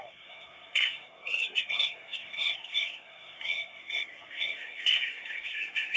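Repeated short, high chirping calls. Two sharp, louder sudden sounds cut across them, one about half a second in and one about four and a half seconds in.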